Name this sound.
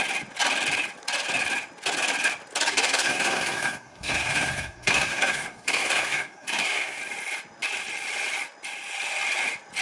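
wood lathe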